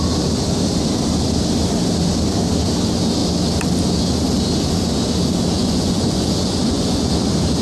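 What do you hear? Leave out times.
Steady background hum and hiss with no distinct source.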